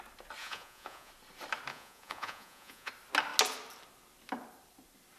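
Scattered light clicks and knocks from a small camera and its wire being handled and fitted at a side-by-side's front bumper, with a few sharper clicks a little past halfway.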